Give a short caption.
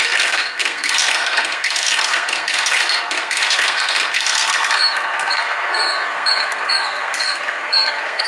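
Glass marbles rolling and rattling along a plastic marble run and swirling round plastic spinner plates, with irregular sharp clacks as marbles drop onto and knock against the track pieces.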